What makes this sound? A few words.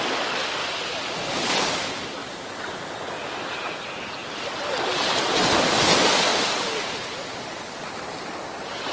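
ocean waves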